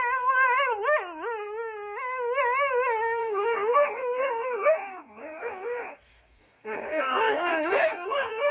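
A dog howling in one long, wavering cry that slides up and down in pitch, breaking off briefly about five and a half seconds in and then starting again.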